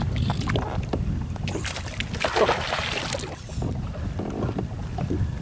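Wind rumbling on the microphone and water lapping against a kayak, with a louder hissing rush about two seconds in that lasts over a second.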